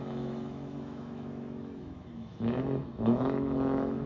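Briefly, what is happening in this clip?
Heavy diesel truck with a modified exhaust accelerating away through the gears: the engine note climbs and drops back at each shift, with sharp cracks around the later shifts, fading as it draws off.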